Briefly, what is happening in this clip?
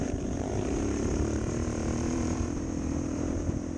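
Suzuki DR400 dual-sport motorcycle's single-cylinder four-stroke engine running while riding. The revs climb and drop again several times as the throttle opens and the gears change.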